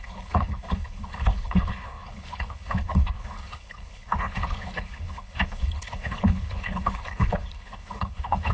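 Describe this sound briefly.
Choppy water sloshing and slapping against a moving kayak's hull in irregular splashes, over a gusty rumble of wind on the microphone.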